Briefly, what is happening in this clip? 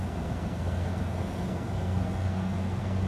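Straight-piped Massey Ferguson 6180 diesel engine running steadily at working revs while mowing, a constant low drone.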